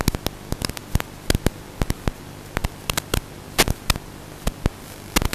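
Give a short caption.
Electrical static.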